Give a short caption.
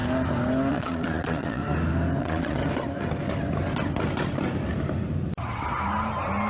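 Nissan 240SX drift car being driven hard: the engine revs rise and fall repeatedly against tire squeal.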